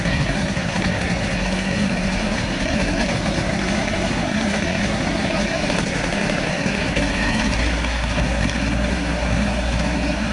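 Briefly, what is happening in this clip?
Airstar Mongoose radio-controlled helicopter's engine running on the ground.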